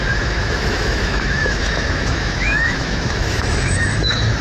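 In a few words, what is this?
forest ambience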